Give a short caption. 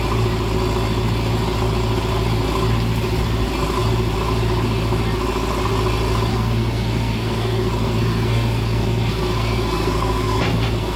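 Diesel engines of a JCB 3DX backhoe loader and a farm tractor running steadily while the backhoe digs and loads soil, a continuous low drone.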